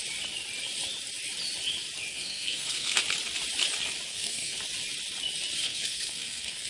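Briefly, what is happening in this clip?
Open wood fire burning under a pot of boiling water.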